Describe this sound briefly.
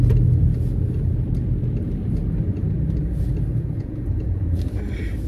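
Steady low rumble of a car driving on a snowy road, heard from inside the cabin.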